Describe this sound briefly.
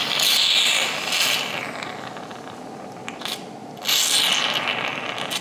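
Surgical instruments at work in a dog's opened nasal cavity during a dorsal rhinotomy.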